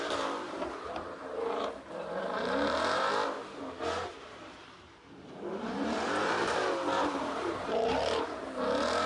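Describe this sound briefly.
Ford Mustang V8 revving hard, over and over, as the car spins donuts. The engine pitch climbs and falls repeatedly, with a few sharp cracks along the way.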